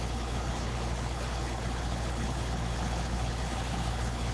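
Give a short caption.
A motor running steadily: a low, even drone with a hiss over it that does not change.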